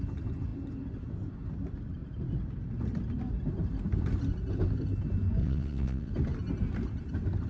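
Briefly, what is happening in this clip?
Toronto Rocket subway train on TTC Line 1 running at high speed, heard from inside the car: a steady low rumble with scattered wheel-on-rail clicks.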